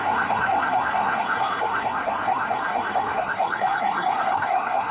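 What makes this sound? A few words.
siren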